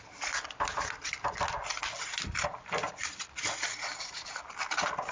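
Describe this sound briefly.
A sheet of paper being folded and creased by hand: a faint, irregular run of small crackles and rustles as the flaps are pressed and tucked.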